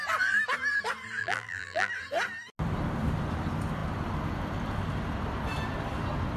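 A person laughing in short repeated 'ha' sounds for about three seconds. The sound then cuts abruptly to a steady, fairly loud hiss of road traffic noise.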